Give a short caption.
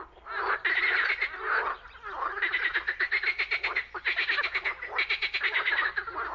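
A chorus of frogs croaking at a pond.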